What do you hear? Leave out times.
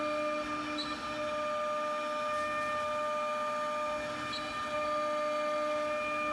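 CNC router spindle running with a steady high whine while a 12 mm ball-nose bit carves a relief into pine, with the noise of the cut beneath.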